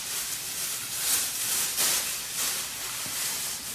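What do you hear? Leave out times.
Welsh corgi chewing a chunk of raw tuna.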